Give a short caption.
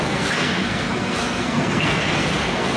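Waste-sorting conveyor line running with a steady mechanical drone and low hum.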